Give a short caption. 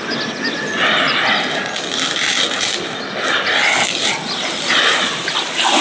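Tap water pouring into a bowl in a kitchen sink while fresh herbs are washed by hand, splashing steadily.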